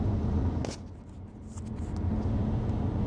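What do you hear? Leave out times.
Steady low rumble of road and engine noise inside a moving car's cabin at highway speed.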